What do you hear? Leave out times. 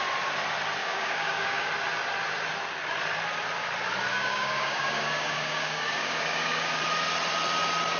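Boat engines running steadily close by.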